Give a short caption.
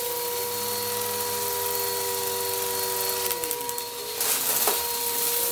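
Bissell Helix Turbo bagless upright vacuum running with a steady motor whine, its suction noise swelling and easing as it is pushed back and forth over carpet, with crunchy debris rattling up the nozzle. One sharp click late on.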